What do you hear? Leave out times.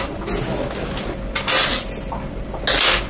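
Scattered light knocks and clinks of household objects being handled.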